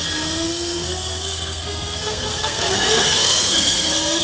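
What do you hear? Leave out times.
Razor MX650 electric dirt bike motors whining as the bikes ride off, the whine rising and falling in pitch with speed.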